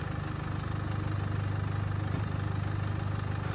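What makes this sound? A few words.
car engine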